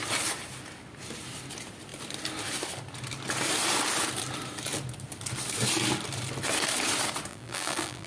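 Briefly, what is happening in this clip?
Paper banknotes rustling and a thin black plastic bin bag crinkling as hands shuffle through loose bundles of cash.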